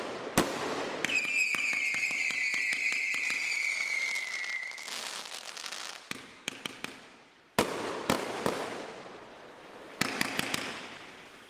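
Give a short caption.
A 52-shot F3 firework battery firing in quick succession.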